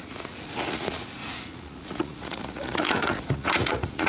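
Hand tools working at a pickup truck's rear seat bolts: a steady hiss with a few soft clicks, then a quick irregular run of clicks and knocks from about three seconds in.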